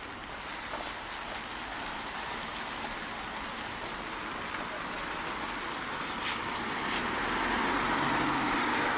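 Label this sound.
car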